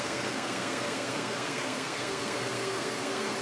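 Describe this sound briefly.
5-axis CNC mill roughing a Ti-6Al-4V titanium blisk with a ball end mill under flood coolant: a steady rush of coolant spray and cutting noise, with a steady whine from the cutting.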